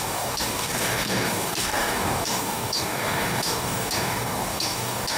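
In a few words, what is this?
ticking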